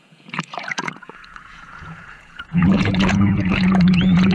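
Shallow seawater splashing around a waterproof action camera at the waterline. About three seconds in the camera goes under, giving a loud churning, gurgling underwater sound with a steady low hum.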